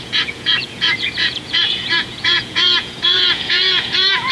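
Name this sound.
bird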